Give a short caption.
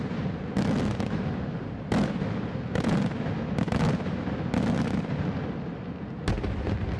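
Daytime fireworks display.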